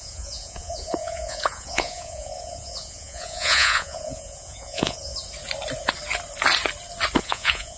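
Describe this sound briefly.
Outdoor ambience: a steady high-pitched hum under scattered bird chirps, with short clicks and brief rustling bursts now and then.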